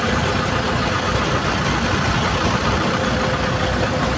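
Loaded dump truck's diesel engine idling steadily while the truck sits stuck, its rear wheel sunk in soft soil. A short click comes right at the end.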